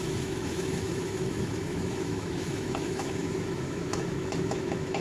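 Onion-tomato masala frying in an aluminium kadai and being stirred with a spatula, over a steady low rumble. From about two and a half seconds in come several sharp clicks of the spatula striking the pan.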